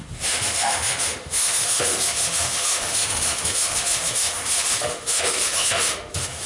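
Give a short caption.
Metalwork on steel oil drums: a harsh, rasping noise in repeated stretches.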